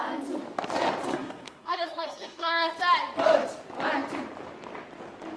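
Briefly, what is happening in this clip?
A large group of children singing and chanting together in short phrases, high sung lines alternating with spoken-sounding passages.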